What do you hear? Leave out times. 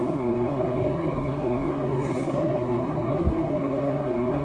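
Steady machine hum made of several fixed tones, like a fan or appliance running, with a few brief soft hisses.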